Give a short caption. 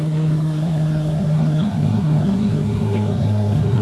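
A steady low mechanical drone like a running engine.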